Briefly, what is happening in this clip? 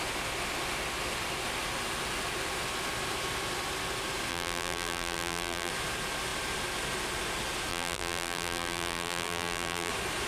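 Eurocopter AS365 Dauphin twin-turbine helicopter in flight, heard from inside the cockpit: a steady, loud rush of turbine engines, rotor and airflow, with faint steady whining tones running through it.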